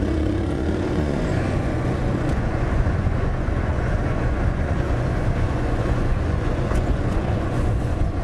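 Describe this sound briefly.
Motorcycle engine running while being ridden, its pitch climbing and dropping back several times as the rider accelerates and changes gear, under steady wind and road noise.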